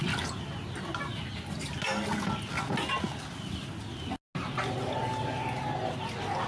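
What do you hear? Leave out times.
Water splashing and sloshing in a metal basin as lettuce leaves are rinsed by hand.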